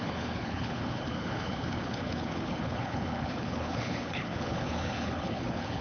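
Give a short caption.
Submerged arc welding in progress.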